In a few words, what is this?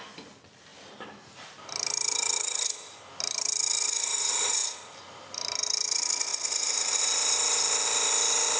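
wood lathe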